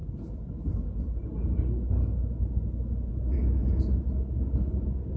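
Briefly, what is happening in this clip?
Mercedes-Benz car driving on an asphalt highway, heard from inside the cabin: a steady low rumble of road and engine noise.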